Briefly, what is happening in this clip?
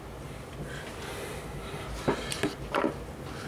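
Handling noise on a desk.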